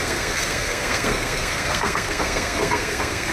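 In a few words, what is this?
stream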